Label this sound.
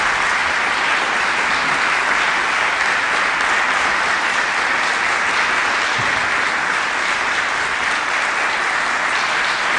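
applause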